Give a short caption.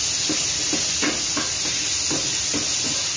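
Food sizzling steadily in hot oil in a pan on a gas stove.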